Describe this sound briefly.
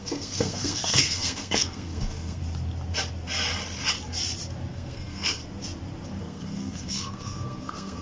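Wooden graphite pencil scratching on paper while sketching: faint short scrapes at irregular intervals, a few of them longer strokes.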